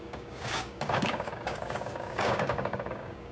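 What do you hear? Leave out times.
Bunches of sharp taps from a mallet on the metal housing of a boat's rudder bearing, knocking it loose for servicing.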